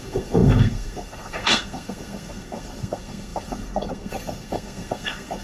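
Eating sounds at a table: a dull thump about half a second in, a sharp clink of dishware about one and a half seconds in, and faint small ticking sounds.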